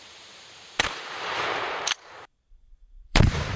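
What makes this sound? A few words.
shotgun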